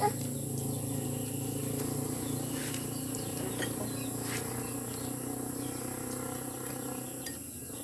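Steady low hum of a distant engine that fades out near the end, with a few faint bird chirps and soft clicks over it.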